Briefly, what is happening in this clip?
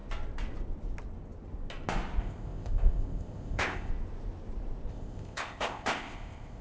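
Gusty wind around an old wooden barn, rumbling on the microphone, with irregular sharp knocks and clicks throughout.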